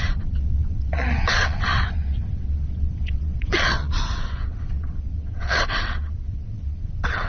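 A woman's sharp, frightened gasps and shaky breaths, one every second or two, the loudest about one and three seconds in, as a needle is put into her. A steady low hum lies underneath.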